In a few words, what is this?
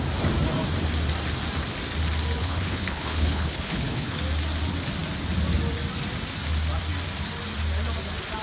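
rain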